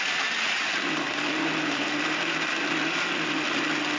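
Countertop jug blender running at a steady speed, its motor humming at an even pitch, as it churns chopped onion, tomatoes, chilies and water into a liquid paste.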